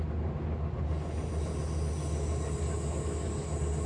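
MAN railbus on the move, its diesel engine giving a steady low drone. About half a second in, a thin high wheel squeal sets in and holds.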